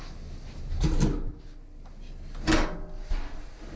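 Heavy cast iron bathtub scraping and knocking as it is tipped forward and shifted into its alcove, with two loud bursts, one about a second in and one just under three seconds in.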